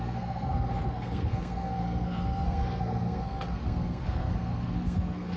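Steady machine hum: a low drone and a fainter higher whine over a low rumble, with a few soft knocks.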